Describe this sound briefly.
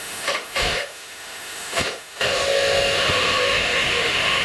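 Gas torch hissing as it heats rusted wheel-centre bolts.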